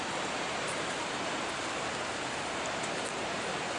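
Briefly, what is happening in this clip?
Krimml Waterfalls: a steady, even rush of falling water.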